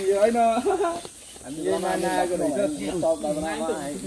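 A person's voice talking, in two stretches with a short pause about a second in, over a faint steady high hiss.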